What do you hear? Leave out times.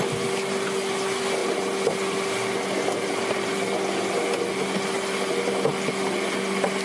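Brush washing and peeling machine running with a steady motor hum and the rush of its rotating brush rollers.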